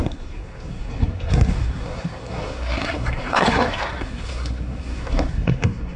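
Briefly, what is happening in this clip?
Canoe paddling on a small river: paddle strokes dipping and pulling through the water.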